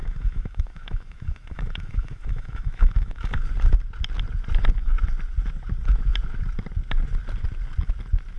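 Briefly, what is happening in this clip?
Scott Gambler 720 downhill mountain bike descending a rough dirt trail at speed, rattling and clattering over rocks and roots with a steady stream of irregular knocks, over a constant low rumble of tyre noise and wind on the microphone.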